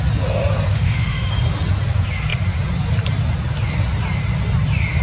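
A bird calling over and over, each call a short note that slides down and levels off, about once a second. Under it there is a steady low rumble.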